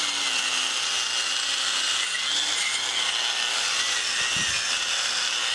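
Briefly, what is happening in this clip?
Scattered light knocks and clatter.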